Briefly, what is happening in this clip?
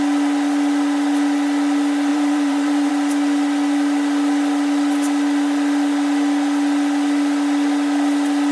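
A single steady, unvarying pure tone at a low-middle pitch, over a faint hiss.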